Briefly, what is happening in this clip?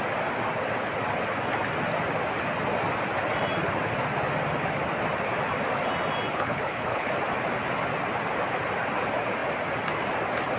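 Floodwater rushing fast across a flooded street and churning over a standing wave: a steady, unbroken rushing noise.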